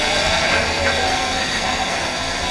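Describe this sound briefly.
John Deere 750K crawler dozer's diesel engine running steadily as the blade pushes a load of dirt.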